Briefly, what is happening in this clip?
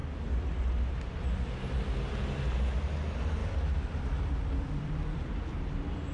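Busy city-street traffic: buses and cars running past, with a constant low rumble.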